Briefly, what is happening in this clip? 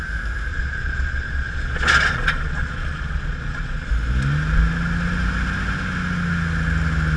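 Rock-crawling Jeep's engine running at low speed under load.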